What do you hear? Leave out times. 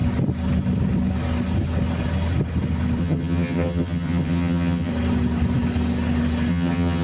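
Heavy diesel engine noise from a Hitachi hydraulic excavator digging and swinging its loaded bucket over a dump truck. It is a loud, steady low hum that rises and falls slightly as the machine works.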